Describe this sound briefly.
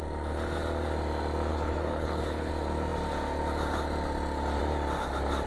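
Motorcycle engine running at fairly steady revs under load while riding through loose sand.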